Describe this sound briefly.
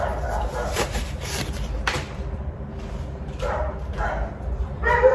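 Dogs barking in repeated short bursts.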